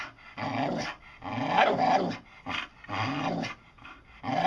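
Bull terrier making her 'talking' vocalisations: a run of about five short, growly, pitch-bending moans and grumbles.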